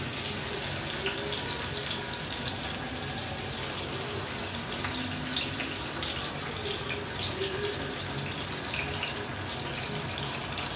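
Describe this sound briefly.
Koi fish (climbing perch) shallow-frying in hot oil in a non-stick frying pan: a steady sizzle with scattered crackles and pops.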